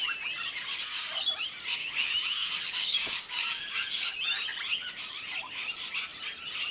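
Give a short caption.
A flock of rainbow lorikeets feeding in flowering eucalyptus: a dense, unbroken chorus of overlapping shrill chattering and screeching calls.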